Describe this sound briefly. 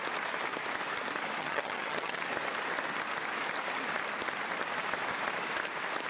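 Audience applauding steadily throughout.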